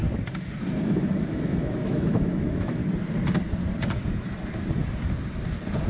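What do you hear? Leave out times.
Ride-on miniature railway train running along its track: a steady low rumble from the wheels and locomotive.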